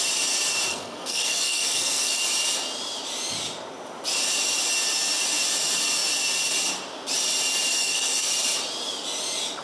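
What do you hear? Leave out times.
Servo motors of a small wheeled rero robot whining as it drives.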